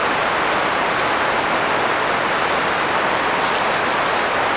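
Steady, even hiss with no pattern, the self-noise of a trail camera's microphone, with a few faint high ticks near the end.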